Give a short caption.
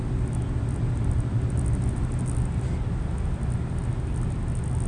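Scania truck cruising at steady speed: an even, low drone from the diesel engine with road and tyre noise.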